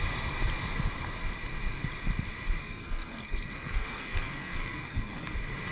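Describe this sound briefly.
Skis running over dry-slope bristle matting on a downhill run, a steady rushing hiss, with wind rumbling on the moving camera's microphone.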